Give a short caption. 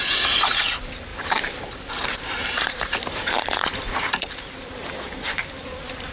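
Feeder rod and spinning reel being cast and worked: line running off the spool.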